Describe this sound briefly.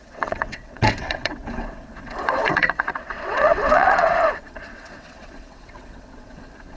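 Water splashing and lapping against a small sailing dinghy's hull, with sharp knocks from the boat.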